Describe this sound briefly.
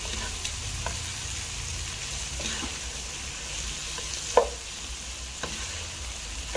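Shrimp sizzling in hot oil with onion, garlic and tomato as they brown in a nonstick pot, stirred with a spatula that scrapes and taps the pan now and then.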